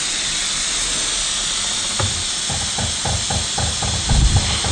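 Air hissing steadily out through an opened valve as a jack is let down, starting abruptly. A low, quick, even thudding joins about two seconds in.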